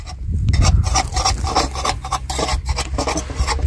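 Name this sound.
wood fire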